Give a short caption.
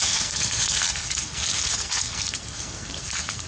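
Dry leaf litter crackling and rustling under macaques scrambling over rocks.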